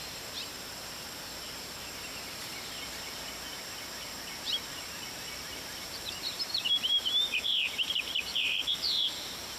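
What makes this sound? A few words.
bird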